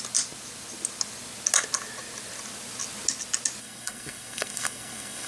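Light, irregular plastic clicks and taps as a LEGO minifigure on a skateboard is handled and set down on a table, about a dozen in the first five seconds.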